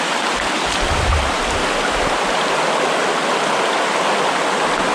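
Shallow creek water running over stones in a riffle: a steady rush, with a few faint clicks in the first second and a half.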